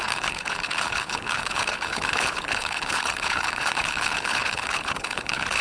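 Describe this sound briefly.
Steady, loud rushing and rattling from a camera mounted on a cyclocross bike as it is ridden over rough grass: wind on the microphone mixed with the bike and mount shaking over the bumpy ground.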